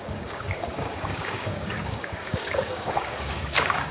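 A canoe being paddled: light paddle splashes and drips scattered over a low wind rumble on the microphone, with one sharper, louder noise near the end.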